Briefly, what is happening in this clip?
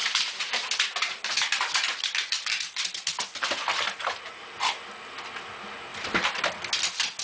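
German Shepherd puppy in wild play.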